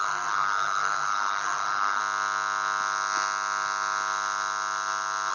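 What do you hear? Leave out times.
Steady buzzing tone with many even overtones, unchanging throughout, carried by an FM broadcast on 93.7 MHz received on a phone's FM radio. It is the station's sound fault.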